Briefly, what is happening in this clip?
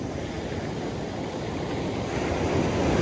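Sea waves washing in.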